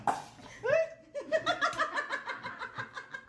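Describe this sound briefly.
Hearty laughter.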